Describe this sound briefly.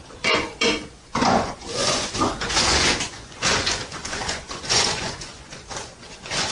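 Two sharp clicks as a small plastic phone tripod is handled and stood on a glass tabletop.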